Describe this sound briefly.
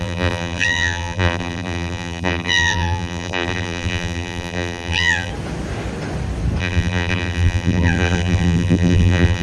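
Tabby cat meowing repeatedly.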